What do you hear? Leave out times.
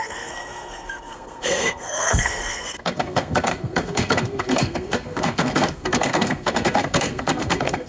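A cat crunching dry kibble from an automatic feeder's bowl.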